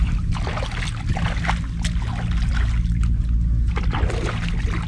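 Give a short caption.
Water splashing and lapping irregularly against a small inflatable boat, over a steady low hum.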